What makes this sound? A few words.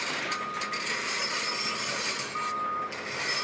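reversing alarm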